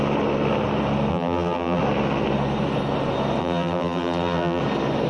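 Helicopter taking off and climbing away, its rotor and engine sound steady and slowly fading as it moves off.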